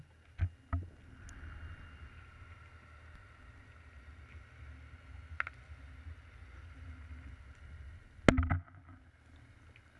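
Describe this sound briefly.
Underwater sound picked up by a drop camera on the bottom: a steady low hum and faint hiss.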